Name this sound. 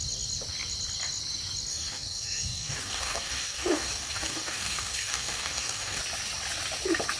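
insects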